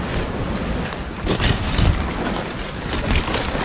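Branches and dry scrub rustling and scraping while someone pushes through dense bush on foot, with wind buffeting the microphone. A few sharper crackles come in clusters about halfway through and near the end.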